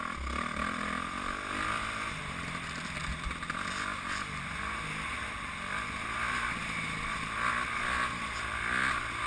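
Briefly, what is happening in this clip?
Dirt bike engine under way, revving up and down as the throttle opens and closes over rough ground.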